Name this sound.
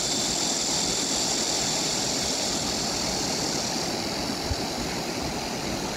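cicadas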